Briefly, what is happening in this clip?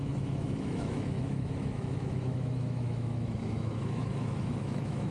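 CFMoto 650NK motorcycle's parallel-twin engine running while riding.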